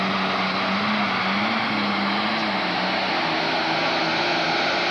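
John Deere super stock pulling tractor's engine at full power hauling the weight sled, with a dense, loud drone whose pitch wavers slightly up and down as it pulls.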